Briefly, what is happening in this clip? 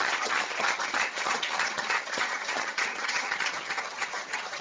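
Audience applauding.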